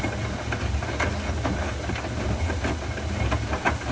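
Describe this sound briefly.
Siemens IQ300 WM14N190 front-loading washing machine in its wash cycle: the drum turning wet laundry through the water, with splashing and sloshing over a steady low rumble from the drum drive.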